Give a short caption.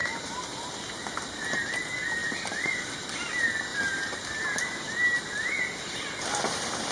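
Forest ambience.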